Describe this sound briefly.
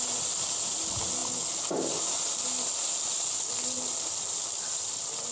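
Small tangra catfish frying in hot oil in a kadai, a steady sizzle.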